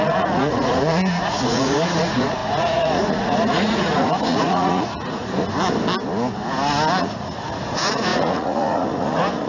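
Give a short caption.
Motocross bike engine heard from on board, revving hard and dropping back over and over as the rider accelerates, shifts and brakes around the track.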